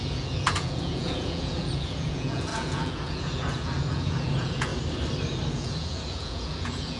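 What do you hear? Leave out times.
Evening city ambience: a flock of starlings chattering in a dense, continuous twitter over a steady low rumble of traffic, with a few sharp clicks scattered through.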